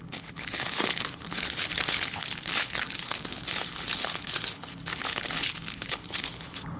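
Clear plastic shrink-wrap being peeled and pulled off a Blu-ray case, crinkling and crackling, loudest in the first five seconds, then quieter handling with a few small clicks.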